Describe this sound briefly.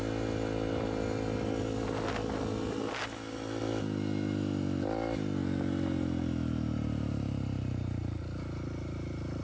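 Dirt bike engine running while the bike is ridden over rough ground.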